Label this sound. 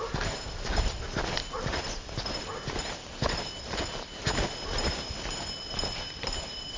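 footsteps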